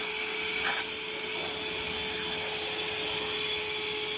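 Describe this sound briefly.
Bosch 18-volt cordless wet/dry vacuum running with a steady whine.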